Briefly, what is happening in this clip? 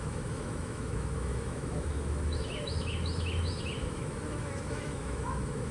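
Honey bees buzzing steadily around an open hive as its frames are worked.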